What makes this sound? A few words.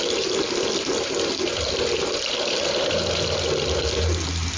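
water tap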